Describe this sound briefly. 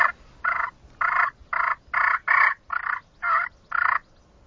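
Wild turkey calling.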